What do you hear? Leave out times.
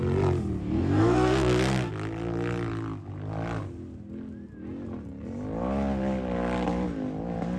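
UTV engine revving hard, its pitch rising and falling again and again as the throttle is worked.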